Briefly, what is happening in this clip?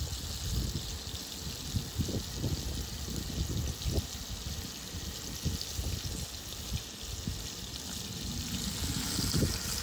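Floured bass nuggets deep-frying in hot oil: a steady sizzle of bubbling oil.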